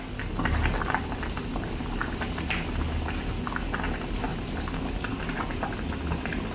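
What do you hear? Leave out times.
Pot of chicken and cabbage soup (tinola) simmering: faint steady bubbling with many small pops, over a low steady hum.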